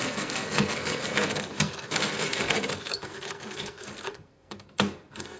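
Monroe L-series adding machines, one electric and one hand-cranked, working a long multiplication: a dense, rapid mechanical clatter of gears, registers and carriage shifts. It stops briefly near the end, followed by a single sharp clack and quieter clatter.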